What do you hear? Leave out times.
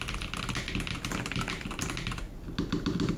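Fast typing on the Nuphy Air60 HE, a low-profile keyboard with Gateron magnetic Hall-effect switches.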